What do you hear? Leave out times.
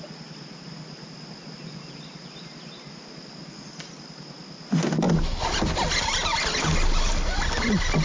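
A faint, steady high insect drone over quiet water.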